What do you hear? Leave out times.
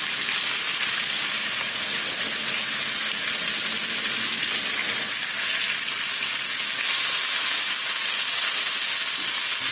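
Marinated pork neck (moksal) sizzling loudly in hot oil in a frying pan.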